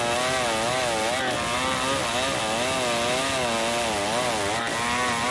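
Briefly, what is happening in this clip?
Two-stroke chainsaw ripping a pule (Alstonia) log lengthwise into boards, running steadily under load with its engine note wavering up and down.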